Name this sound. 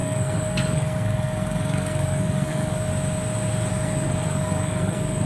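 engine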